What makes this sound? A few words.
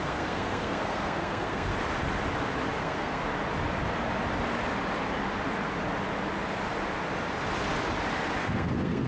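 street traffic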